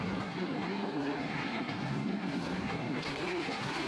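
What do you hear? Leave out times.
Passenger train running at speed, heard at an open carriage door: a steady loud rolling rumble of wheels on rail.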